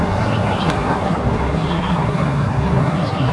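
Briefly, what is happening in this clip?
Diesel switcher locomotive's engine running as it moves slowly along the yard tracks.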